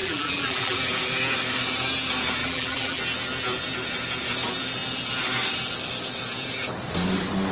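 Small cordless power tool spinning up, then running steadily as it sands rust off the truck's sheet-metal cowl, a whine over a gritty hiss. Its pitch drops about six and a half seconds in.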